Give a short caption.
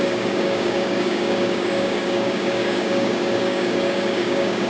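Laser cutter running while it cuts 1/2-inch birch: a steady, even machine hum with two held tones.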